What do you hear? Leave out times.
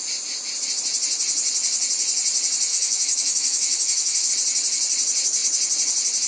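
Dense, steady chorus of trilling insects, a continuous high-pitched buzz of very rapid pulses.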